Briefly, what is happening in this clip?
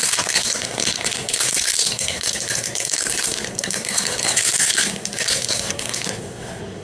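Thin clear plastic wrapping crinkling and rustling in the hands as a new ball bearing is unwrapped, with small clicks of handling.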